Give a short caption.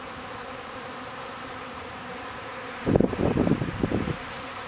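Many honey bees buzzing around a hive entrance: a steady hum of wingbeats, with short louder swells as single bees fly close past.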